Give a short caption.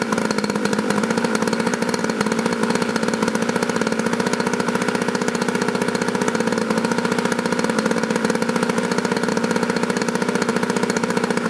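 DLA 56 single-cylinder two-stroke petrol model-aircraft engine running on a test stand at a steady speed.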